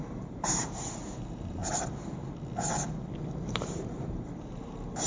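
Felt-tip marker drawing lines on a paper legal pad: a series of short scratchy strokes, about six of them, roughly a second apart.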